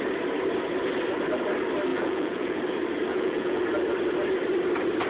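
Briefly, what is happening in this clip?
Restaurant gas wok burner running at high flame under a bare carbon steel wok, with a loud, steady rush that does not change, and a few faint clicks. The wok is being heated until the metal turns blue, the first stage of seasoning it.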